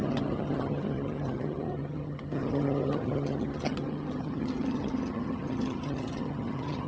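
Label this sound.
car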